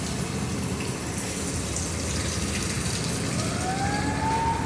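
Steady low background noise, then about three and a half seconds in a river launch's siren starts up, its pitch rising and then holding on one steady note.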